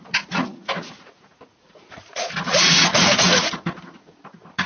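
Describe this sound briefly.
Knocks and clatter of a steel IKEA trash can being tipped and turned on a bench, with a plastic pedal piece tapped and held against its bottom.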